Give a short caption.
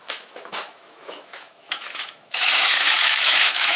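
Loose plastic toy building bricks poured from a plastic bag and clattering onto a china plate, in several bursts with scattered single clicks of falling pieces between, over the crinkle of the bag.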